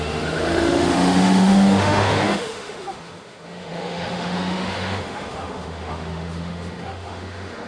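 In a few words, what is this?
car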